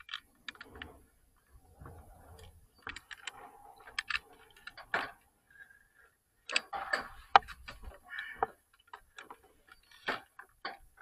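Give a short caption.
Irregular knocks, clicks and scraping on corrugated steel roof sheeting: a roped worker moving across the roof and handling rope, carabiner and tools.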